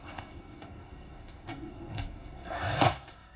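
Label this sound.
nail gun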